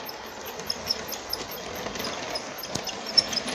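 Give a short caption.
Lionel G-scale Thomas the Tank Engine toy train running on its track: a steady high motor and gear whine with frequent clicking and clattering of the wheels over the rail joints and crossing.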